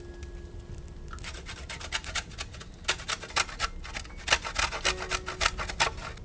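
Horseradish root grated by hand over a bowl of soup: a run of quick rasping strokes that starts about one and a half seconds in and stops near the end. Before it, a short ringing tone.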